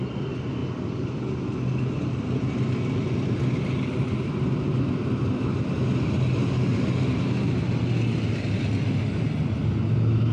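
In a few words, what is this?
diesel locomotive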